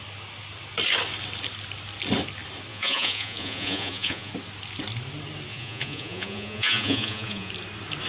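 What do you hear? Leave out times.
Beef pieces sizzling in hot oil and spice paste in a wok as a metal spatula stirs them, scraping and knocking against the pan.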